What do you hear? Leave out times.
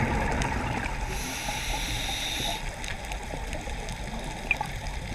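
A scuba diver breathing through a regulator, heard underwater.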